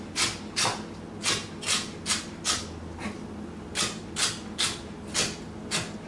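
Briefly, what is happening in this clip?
Chef's knife chopping celery on a wooden cutting board.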